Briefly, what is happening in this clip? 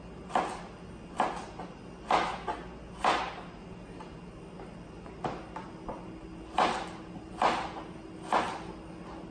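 Kitchen knife slicing carrot on a plastic cutting board.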